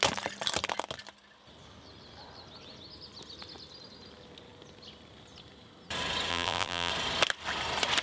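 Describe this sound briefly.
A car's tyre rolling slowly over objects on asphalt, with the engine running, and several bursts of sharp cracking and crunching as the objects are crushed, one of them a plastic toy cake.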